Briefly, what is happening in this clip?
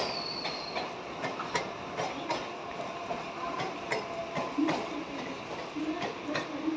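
Mumbai suburban local train running along the tracks.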